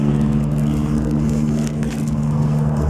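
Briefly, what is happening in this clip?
A motor vehicle's engine running steadily with a low, even hum.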